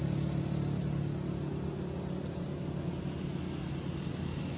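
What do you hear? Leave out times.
Steady low hum of an engine running, with a thin steady high-pitched tone above it.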